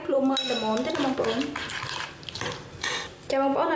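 A metal spoon stirring a liquid chilli-and-shallot dressing in a ceramic bowl, with repeated clinks and scrapes against the bowl. A wavering tone sounds alongside.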